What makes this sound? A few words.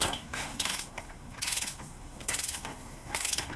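ratchet wrench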